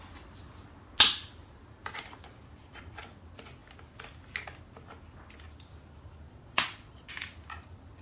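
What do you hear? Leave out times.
Dry lasagna noodles being snapped into pieces and laid in a baking dish: a series of sharp, brittle cracks at irregular intervals.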